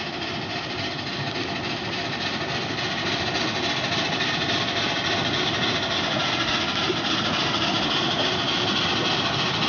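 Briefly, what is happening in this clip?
Miniature steam train running towards the listener, a small steam locomotive hauling passenger coaches; its running noise grows steadily louder as it approaches.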